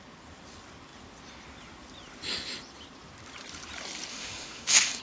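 Low water noise with two brief splashes: a softer one about two and a half seconds in and a short, sharp, louder one near the end.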